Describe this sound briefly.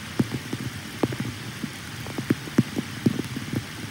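Steady rain: a dense patter of many small drop impacts over a constant hiss.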